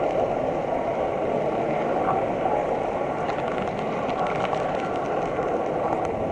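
Model train running along the track, heard from a camera riding on it: a steady rolling rumble with a faint steady whine, and a few faint clicks about halfway through.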